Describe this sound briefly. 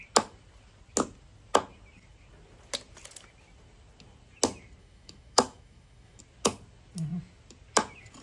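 Kitchen knife chopping the shells of small snails on a wooden chopping block.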